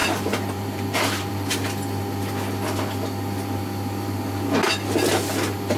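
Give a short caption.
Scattered clicks, knocks and clatter of small objects being moved about as someone rummages through a storage container for a tape measure.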